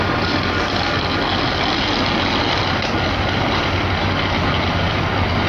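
Diesel locomotives, a G26HCW-2 and a G22CW-2, approaching from a distance: a steady low engine rumble that grows slowly louder.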